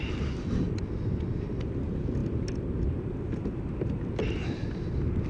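Steady low wind rumble on the microphone, with scattered faint clicks and one sharper click about four and a half seconds in.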